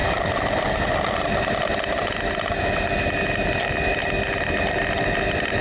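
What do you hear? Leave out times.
Helicopter turbine and rotor noise heard from inside the cabin with the doors open: a steady loud drone with fixed whining tones. Its character changes abruptly a few times.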